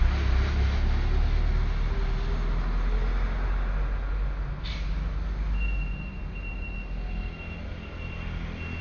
Yingming St., Miaoli City - Arrival and cargo
The sound of traffic, Arrival and cargo trucks, Zoom H4n+ Soundman OKM II